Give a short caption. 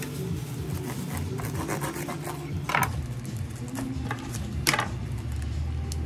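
Paper sandwich wrapper rustling and crinkling as it is folded, with a few sharp clicks, over a low steady background.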